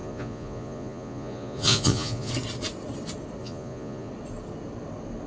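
A sharp metallic clack about two seconds in, then a few lighter clinks over the next second or so, as a flat steel wrench and small bicycle hub parts are handled on a workbench.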